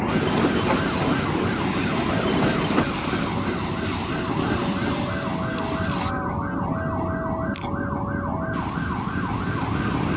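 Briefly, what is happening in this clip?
A train rolls past a level crossing with the crossing alarm ringing rapidly.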